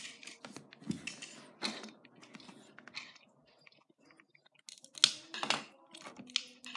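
Loose plastic Lego bricks clicking and clattering as a hand rummages through them in search of a piece, with a quieter spell in the middle and a flurry of sharp clicks over the last three seconds.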